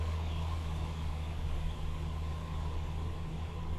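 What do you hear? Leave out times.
Fuso Fighter dump truck's diesel engine running steadily under way, a constant low drone with road noise, heard from inside the cab.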